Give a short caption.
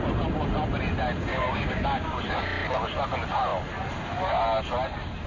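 A deep rumble that comes in suddenly and carries on as a continuous low roar, with people's voices over it.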